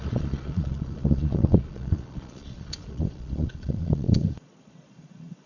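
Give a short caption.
Several long shouted calls.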